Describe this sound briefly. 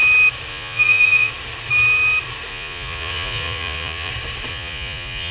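The diesel engine of a Caterpillar D6K2 crawler dozer (Cat C7.1) running steadily as the machine drives away, its rumble easing slightly.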